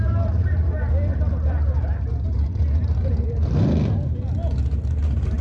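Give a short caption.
Drag car engine idling with a steady low rumble under crowd chatter.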